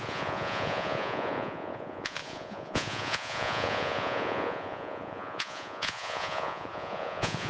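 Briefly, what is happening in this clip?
Aerial firework shells bursting in a professional display.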